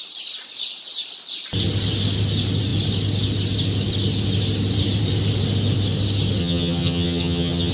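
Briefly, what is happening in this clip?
A large brood of young Australorp and Rhode Island Red chicks peeping without pause in a dense, high-pitched chorus.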